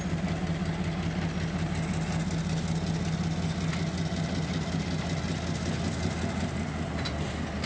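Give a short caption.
The GM 12-567C two-stroke V12 diesel of an EMD-built Class M2 locomotive running at low throttle while shunting tank wagons, a steady pulsing drone.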